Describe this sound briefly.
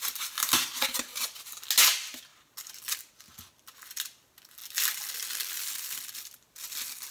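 A foam natto container being opened by hand: its lid snaps and creaks with several sharp cracks.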